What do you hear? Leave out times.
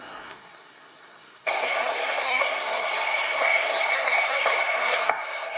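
A run of coffee-making sounds. First a softer hiss.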